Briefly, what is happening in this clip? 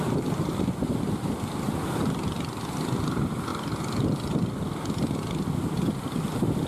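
Strong sea wind buffeting the microphone over the continuous rush of big breaking waves.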